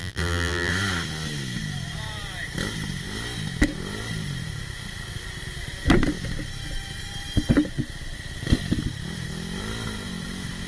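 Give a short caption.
Dirt bike engines revving in uneven bursts, pitch rising and falling, while riders work their bikes up a steep muddy bank out of a stream. Sharp knocks and clacks come through now and then.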